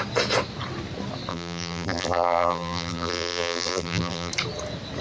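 Close-up eating sounds: chewing and wet mouth smacking over a mouthful of rice and smoked pork, with scattered small clicks and two longer smacking noises, about two seconds in and about three and a half seconds in.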